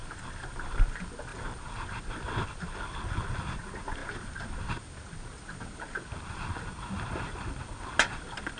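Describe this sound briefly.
Water lapping against a small aluminium boat's hull, with low rumbling handling noise.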